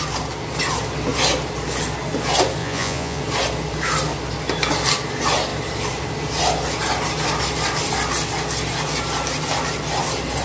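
Metal spatula stirring and scraping roasting besan (gram flour) around an aluminium kadhai, in irregular strokes about one or two a second over a steady low hum. The flour is kept moving so it does not stick to the bottom and burn.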